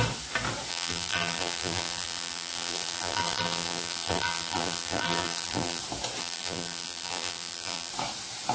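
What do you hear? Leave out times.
Flour dumplings sizzling softly in a deep pot of oil on low heat. Irregular clicks and taps sound throughout as a metal fork turns them over against the pot.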